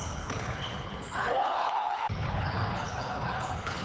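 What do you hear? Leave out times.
Basketball game in a large sports hall: a basketball bouncing on the hardwood court under indistinct shouts and calls from players and onlookers, all echoing off the hall.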